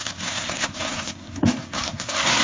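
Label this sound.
plastic bag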